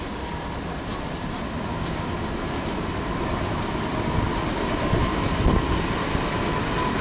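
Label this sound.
subway train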